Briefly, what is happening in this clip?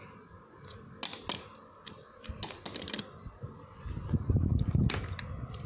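Small plastic Littlest Pet Shop figure tapped and hopped across a wooden tabletop and plastic toy furniture, giving a string of sharp, irregular clicks.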